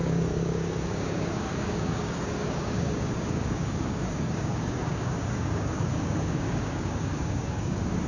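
Steady rushing noise with a low hum beneath it, unchanging throughout.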